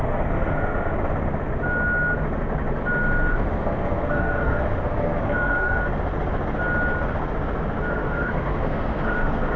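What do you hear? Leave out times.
Truck engine running.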